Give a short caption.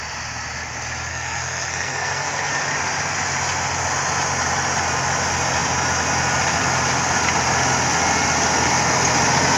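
Large John Deere tractor's engine running steadily under load, pulling a disc harrow through a stubble field, with a rushing noise from the harrow working the soil.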